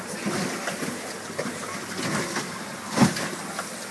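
Jet boat running through rough river water, heard from inside the cabin: a steady drone of engine and rushing water, with one loud thump about three seconds in.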